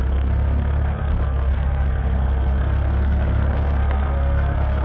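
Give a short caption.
McCormick-Deering W-4 tractor's 2.5-litre four-cylinder paraffin engine running steadily under load while pulling a plough.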